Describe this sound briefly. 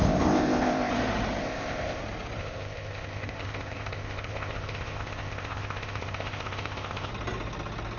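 Diesel tractor engines running.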